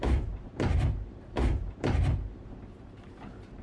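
An interior door knocking or banging: four sharp thumps in the first two and a half seconds.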